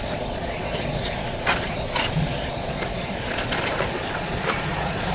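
Insects buzzing in a steady high-pitched drone that swells in about three and a half seconds in, over a low background hum, with a few sharp clicks.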